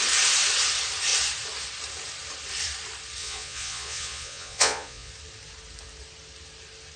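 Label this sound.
frying pan sizzle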